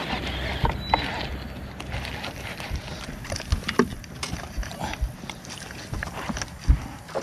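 Scattered knocks and clicks from a bass boat's deck and fishing tackle while an angler fights a hooked smallmouth bass, over a steady background hiss. The loudest knock comes near the end.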